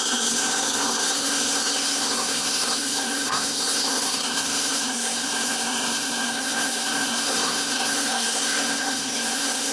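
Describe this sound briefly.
Band saw running, its blade cutting through a softwood board with a steady hiss over the constant hum of the motor.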